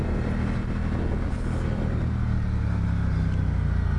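Ducati Diavel 1260's Testastretta V-twin engine running steadily while the motorcycle cruises at town speed, with wind and road noise over it.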